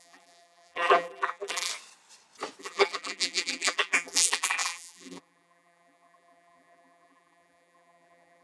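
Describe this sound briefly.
Clicks, knocks and rattles of a white shelf unit being taken apart, with its boards and screws handled and a screwdriver at work.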